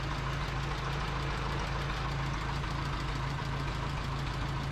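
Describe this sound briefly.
Oliver Super 44 tractor's four-cylinder flathead gasoline engine idling steadily.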